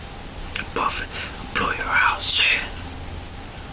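A man whispering a few words under his breath, breathy and hissy, after a single sharp click about half a second in.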